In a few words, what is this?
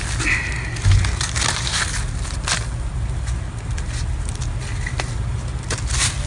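paper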